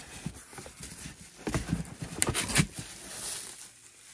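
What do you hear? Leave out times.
Vinyl LP sleeves being handled in a cardboard shipping box lined with bubble wrap.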